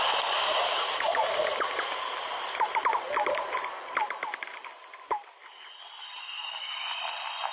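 Electromagnetic plasma waves from space, recorded and converted to sound. Over a steady hiss comes a run of quick chirps that fall steeply in pitch, much like birdsong. The sound fades low about halfway through, then the hiss slowly returns.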